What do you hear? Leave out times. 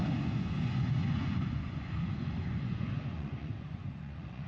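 Jet airliner's engines on the takeoff roll.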